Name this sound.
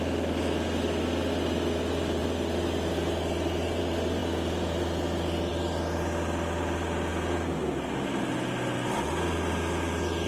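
boom lift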